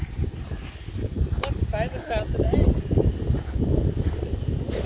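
A toddler's brief babbling vocal sounds a little before the middle, over a steady low rumble.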